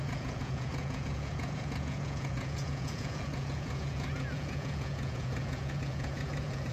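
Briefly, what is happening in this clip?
Engines of slowly passing parade vehicles, chiefly vintage farm tractors, making a steady low drone throughout, with onlookers' voices mixed in.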